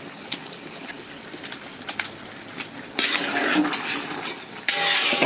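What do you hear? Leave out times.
Long metal spatula scraping and knocking against a large metal kadai as thick, saucy chilli chicken is stirred, over a low steady sizzle.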